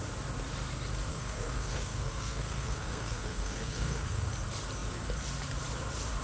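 Insects trilling in a steady, very high-pitched drone, with a run of short, quickly repeated chirps for about two seconds starting a second or so in.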